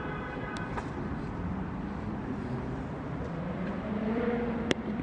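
Road traffic passing, with a vehicle engine rising in pitch and growing louder about three to four seconds in. A sharp click comes near the end.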